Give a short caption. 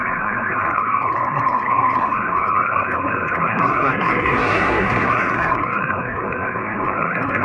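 Shortwave digital-mode broadcast received in AM: an Fldigi MFSK picture transmission. After a short warble and two steady beeps, a fast warbling tone sweeps rapidly up and down over a narrow pitch range while the image is sent. Steady static hiss lies under it.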